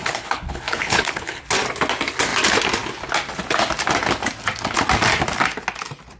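Stiff clear plastic wiper-blade packaging being twisted and pulled open by hand, crackling and crinkling in a dense, irregular run of snaps, with a short lull about five and a half seconds in.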